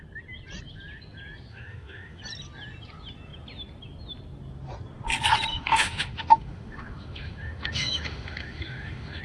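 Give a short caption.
Birds calling and chirping from the surrounding bush, including a repeated run of short chirps, over a faint low rumble. A few sharp clicks cut in.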